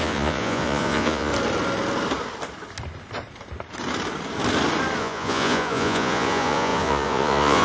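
Engine of a tracked Argo amphibious ATV running as it drives through snow. Its note wavers, falls away for a couple of seconds midway, then comes back louder and rises in pitch as the engine revs up near the end.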